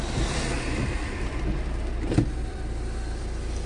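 Windshield wipers sweeping washer-wet glass, heard from inside the car over the steady low hum of its idling engine, with a hiss in the first second. A single sharp knock about two and a half seconds in.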